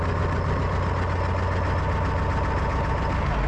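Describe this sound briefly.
Pettibone PM245 wheel loader's engine running while the Allison Torqmatic transmission's clutch and converter charge pressures are tested.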